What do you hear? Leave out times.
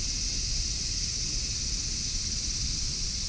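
A steady, high-pitched insect chorus over a low rumble of light wind.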